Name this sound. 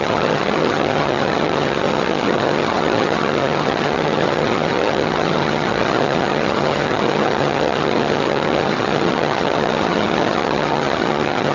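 stream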